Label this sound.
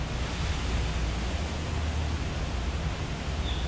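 ambient noise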